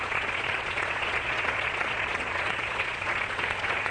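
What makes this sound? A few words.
audience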